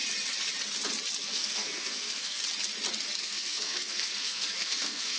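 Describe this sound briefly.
Automatic film-wrapping packing machine running as it wraps stainless-steel scourers: a steady mechanical hiss with a few faint knocks from its feed and sealing parts.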